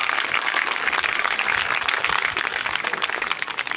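Crowd applauding, with dense clapping that thins out and fades near the end.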